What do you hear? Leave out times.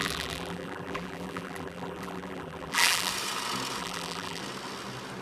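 Pull-back toy car's spring motor.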